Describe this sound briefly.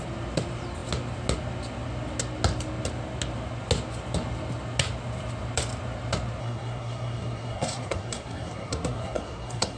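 A football being kicked and bouncing on hard ground.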